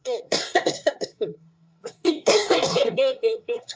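A woman laughing in two bursts, about a second and a half each, over a steady low hum.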